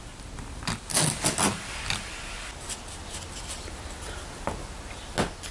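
Hand-cranked egg-beater drill boring into a wooden block: a few short clicking, rasping strokes about a second in, otherwise faint, with a sharp knock near the end.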